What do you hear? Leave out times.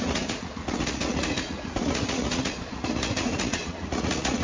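Passenger coaches passing at speed, their wheels clattering over the rail joints in a fast, even clickety-clack.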